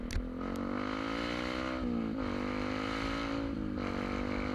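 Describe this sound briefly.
Trail motorcycle's single-cylinder engine, a Yamaha WR155R, revving up and down in pitch as it is ridden.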